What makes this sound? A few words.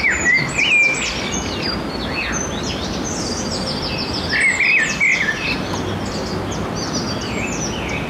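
bird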